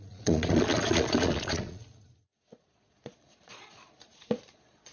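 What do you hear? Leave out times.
Water sloshing and splashing in a bowl as potatoes are rubbed and rinsed by hand, in short scattered splashes.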